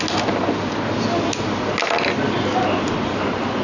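Light clicks and taps of fishing tackle being handled while a trace is tied: a quick run of small clicks at the start, a lone click, then a sharper cluster about two seconds in, over a steady low room hum.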